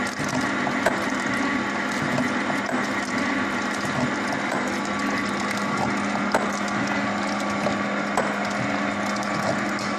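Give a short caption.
Sunderland gear planer running as its rack-type cutter planes the teeth of a spur pinion under a stream of cutting oil. The mechanical running noise of the gearing and mechanism is continuous, over a steady hum, with a sharp click now and then.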